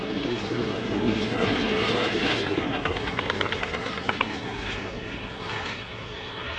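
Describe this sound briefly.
Fokker Dr.I triplane's engine and propeller during a low pass.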